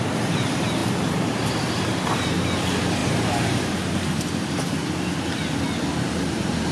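Steady outdoor background noise, an even rumble and hiss with no distinct events.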